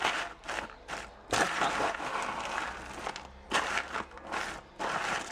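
Life cereal being stirred through a sticky chocolate and peanut butter coating in a plastic tub: irregular bursts of crunching and rustling as the pieces are turned over and scraped against the container, coming in short strokes with brief pauses between.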